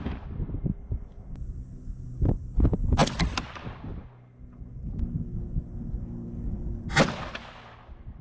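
Single rifle shots from a 22 ARC AR-platform rifle, fired about four seconds apart during a three-shot group. One shot lands right at the start, and two more come about three and seven seconds in; each has a short echo trailing off.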